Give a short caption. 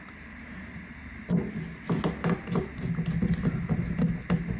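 Small clicks and taps of a screwdriver and screws on the plastic midframe of a Samsung Galaxy A23 5G being screwed back together.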